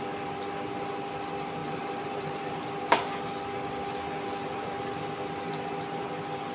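Sugar syrup bubbling at a rolling boil in a steel saucepan as a steel spoon stirs it, over a steady hum. The syrup is being cooked down to one-thread consistency. About three seconds in, the spoon knocks once, sharply, against the pan.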